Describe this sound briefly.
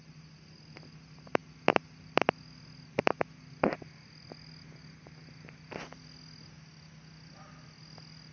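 Insects trilling steadily at a high pitch over a faint low hum, broken by sharp clicks and taps.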